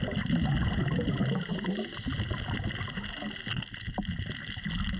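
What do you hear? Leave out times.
Scuba regulator exhaust bubbles heard by an underwater camera.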